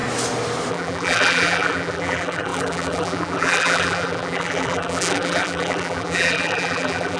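A woman breathing hard through her nose and mouth, with sharp breaths about every second or two in time with overhead kettlebell swings. It is the breathing of effort during the exercise.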